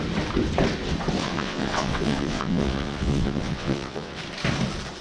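Boots on hard concrete floors and stairs: quick, irregular footsteps with scattered sharp knocks as players move through the building.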